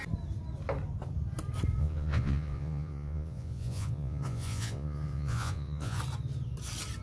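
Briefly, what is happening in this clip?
Short harsh scrapes and taps of a steel trowel working wet cement mortar onto brickwork, about a dozen strokes, over a steady low rumble.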